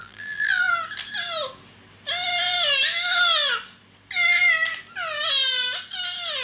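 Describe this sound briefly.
Infant crying in a run of short, wavering wails, about six of them, each dropping in pitch as it trails off.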